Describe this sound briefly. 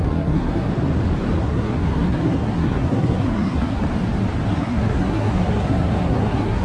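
Steady rush of river water flowing over rocks, with a low rumble of wind buffeting the microphone.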